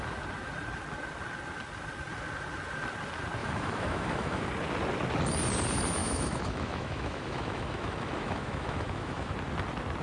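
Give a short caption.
Outboard motor running at speed on a planing boat, with rushing water from the wake and wind on the microphone.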